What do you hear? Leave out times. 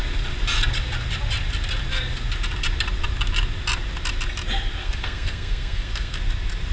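Someone climbing a fiberglass ladder with aluminium rungs: scattered light clicks and knocks of hands and shoes on the rungs over a steady low rumble.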